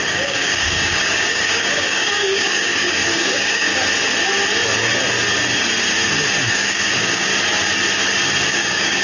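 Electrolux EWF984 front-loading washing machine running under test: a steady, high-pitched whine with hiss.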